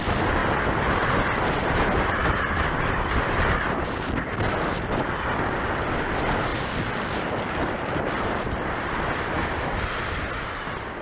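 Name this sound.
wind noise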